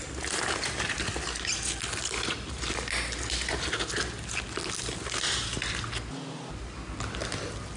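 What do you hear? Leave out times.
Slime mixed with clay and small foam beads being squeezed, pressed and stretched by hand, giving irregular clicks and pops.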